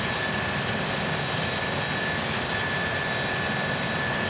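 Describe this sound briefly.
Eurocopter EC135 twin-turbine helicopter running on the ground with its rotors turning: a steady high turbine whine over a low rotor rumble, holding level without spooling up.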